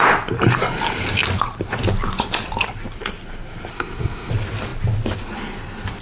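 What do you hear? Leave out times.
Bubblegum chewed right up against a microphone: irregular wet mouth clicks and smacks.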